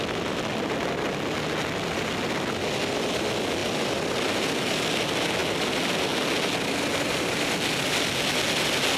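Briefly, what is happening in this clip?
Honda CBR954RR's inline-four engine running hard, largely buried under wind rushing over the microphone.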